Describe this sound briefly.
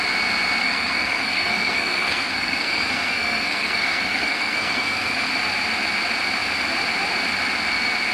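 Bosch food processor motor running loudly with a steady whine as it blends raw fish, potato and spices into fish-cake mince.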